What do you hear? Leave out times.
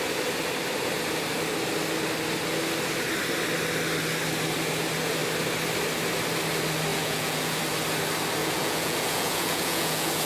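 Claas Jaguar 980 self-propelled forage harvester running steadily under load, chopping corn and blowing silage out of its spout into a wagon: a dense, even machine drone with a few held tones.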